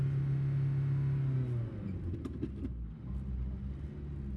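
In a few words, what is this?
engine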